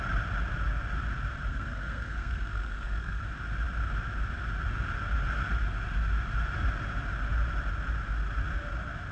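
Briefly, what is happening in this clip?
Wind rushing and buffeting over a camera microphone carried on a paraglider harness in flight: a steady low rumble with a continuous higher hiss of airflow.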